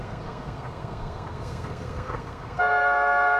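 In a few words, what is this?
truck engine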